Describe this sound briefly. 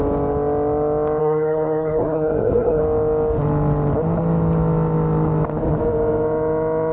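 Yamaha MT-09's inline-three engine through a Yoshimura R55 slip-on exhaust, heard from the rider's seat while cruising. The exhaust note stays steady, its pitch drifting slowly up and down, with a few short dips and jumps in pitch as the throttle or gear changes.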